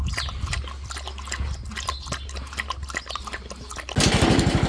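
A Jindo dog lapping milk from a plastic bowl: a quick run of wet tongue clicks and slurps. About four seconds in, this gives way abruptly to a louder engine running with a fast, even beat.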